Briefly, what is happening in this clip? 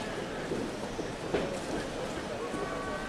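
Boxing crowd murmuring and calling out around the ring, with a few sharp knocks.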